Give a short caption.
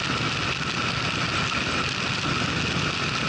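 Motorcycle riding at road speed, heard from the bike itself: a steady rush of wind and engine and road noise with no breaks.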